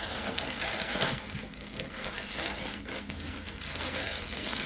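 Irregular crinkling and rustling of a small clear plastic bag being handled.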